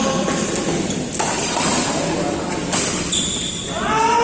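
Badminton rackets hitting a shuttlecock in a rally: a handful of sharp, separate hits, echoing in a large indoor sports hall.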